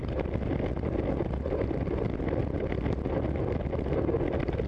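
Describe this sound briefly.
Steady wind rush on the microphone of a bicycle-mounted camera while riding at race speed, mixed with the bicycle's tyres running over rough, cracked pavement.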